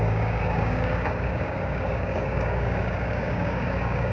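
Diesel engine of a Caterpillar tracked hydraulic excavator running steadily under work as it swings and dumps a bucket of soil into a dump truck.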